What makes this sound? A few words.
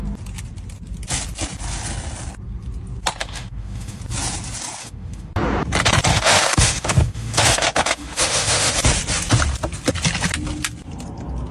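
foil tray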